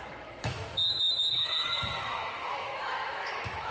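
A volleyball thuds once, sharply. About a third of a second later a referee's whistle sounds once, a short, shrill, steady blast, over voices echoing in a gymnasium.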